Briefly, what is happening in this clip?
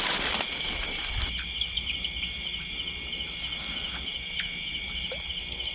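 Night chorus of crickets and other insects: steady, high-pitched trilling.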